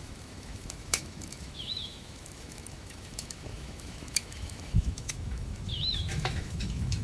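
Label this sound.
knife chopping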